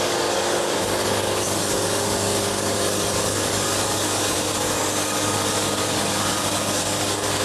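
Wood-Mizer LT70 band sawmill, diesel engine running, its bandsaw blade cutting a board off a walnut log: a steady whir of saw and machine, with a low rumble joining about a second in.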